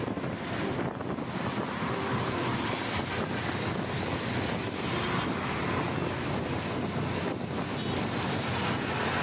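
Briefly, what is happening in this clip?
Auto-rickshaw engine running with a steady low drone, mixed with road and wind noise, heard from inside the open cabin while it drives through traffic.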